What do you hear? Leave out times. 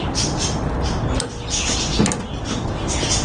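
Small birds chirping and twittering in quick clusters, over a few light plastic clicks as a microswitch is fitted into a microwave door-interlock bracket.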